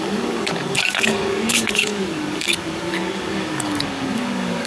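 A TV remote control's plastic case being handled, with a few sharp clicks and knocks in the first three seconds over a faint wavering hum.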